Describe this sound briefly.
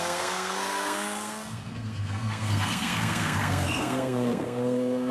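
Several rally cars pass in turn at full speed. Each engine revs high and drops back through quick gear changes, and the sound shifts abruptly a few times as one car gives way to the next.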